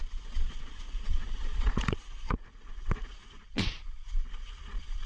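Footsteps crunching through dry leaf litter on a steep forest slope, heard through a handheld or body-worn camera's microphone with a steady low wind and handling rumble. Several sharp snaps or knocks sound through it, the loudest about three and a half seconds in.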